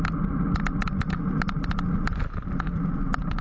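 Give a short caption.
Steady wind and road noise on a camera riding in a bicycle criterium race, with constant rattling clicks.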